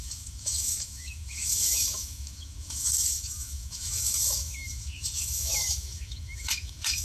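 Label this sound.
hammer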